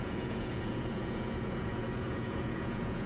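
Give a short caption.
Steady machinery drone with a faint steady hum in it, holding at one level throughout.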